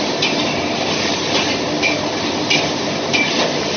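Metal wok spatula scraping and clinking against a wok during stir-frying, several sharp clinks spread through, over a steady sizzle of frying food.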